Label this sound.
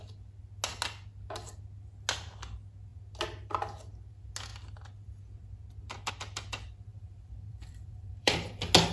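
toy grill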